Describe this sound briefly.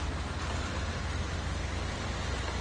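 City street traffic: a steady low rumble of trucks and cars passing through an intersection.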